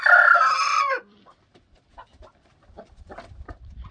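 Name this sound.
rooster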